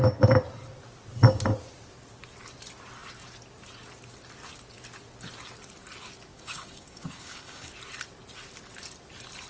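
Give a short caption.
Thick tomato salsa knocked and scraped out of a glass jar into a skillet of ground beef.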